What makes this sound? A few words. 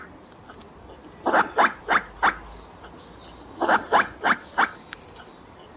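squirrel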